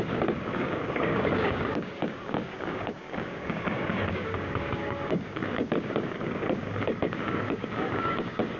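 Fireworks display: aerial shells bursting, with a rapid, irregular run of sharp bangs and crackling pops, several a second.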